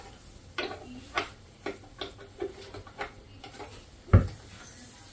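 Small clicks and taps of banana plugs and speaker wire being handled and pushed into the speaker terminals on the back of a stereo amplifier, with one louder knock about four seconds in.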